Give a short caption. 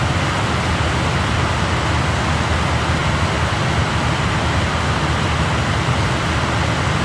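Laptop optical drive spinning a CD at speed while burning it: a steady whir with a strong low hum.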